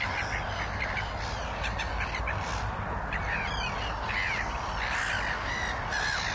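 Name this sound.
birds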